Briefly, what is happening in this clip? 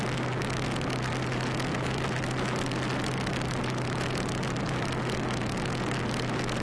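Yamaha 250 single-cylinder motorcycle engine running steadily at cruising speed, one unchanging engine note, under a dense rush of wind and road noise.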